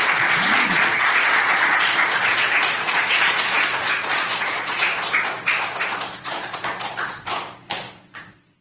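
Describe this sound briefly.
Audience applauding.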